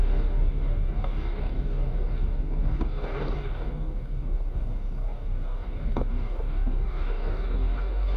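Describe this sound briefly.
Car in motion heard from inside the cabin: a steady low engine and road rumble.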